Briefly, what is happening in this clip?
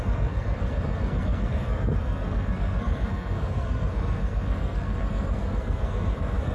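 Ferry's engines and propellers rumbling as it pulls away from the pier: a steady, pulsing low rumble that grows slightly louder.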